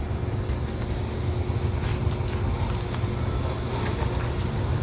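Steady low rumble of distant road traffic. Over it come a few faint light clicks of a plastic voltage-detector pen and metal tools knocking as the pen is tucked into a tool organizer.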